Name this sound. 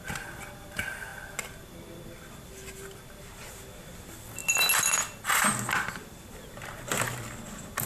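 drill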